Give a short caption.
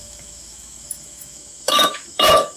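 Pestle pounding chopped vegetables in a mortar.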